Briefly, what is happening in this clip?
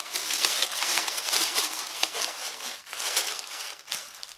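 Black nylon fabric of a pop-up windshield sun shade rustling and crinkling as hands handle it and fold it up, with a couple of short pauses.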